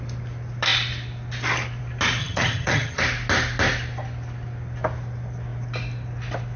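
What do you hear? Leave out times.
Sharp metal clicks and clinks as bolts are set into a submersible pump's bearing cover by hand.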